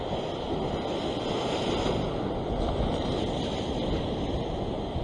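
Ocean surf washing against the rocks, with wind buffeting the microphone.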